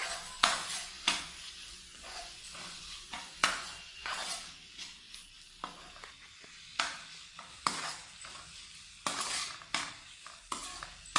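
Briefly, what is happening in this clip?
Steel ladle scraping and knocking against a frying pan as diced potatoes are stirred in hot oil, with a light sizzle underneath.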